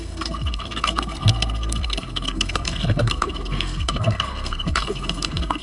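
A spoon stirring a thick mixture of instant coffee and fermented milk in a glass mug, clinking against the glass again and again with wet swirling in between.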